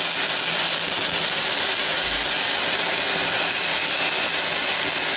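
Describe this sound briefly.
Flux-core MIG welding arc from a YesWelder MIG-205DS Pro: a steady, unbroken sizzle of the wire burning into steel plate.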